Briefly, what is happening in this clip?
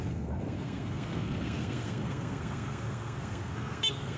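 Motorcycle running steadily at road speed, its engine and the wind over the microphone making a continuous low rumble.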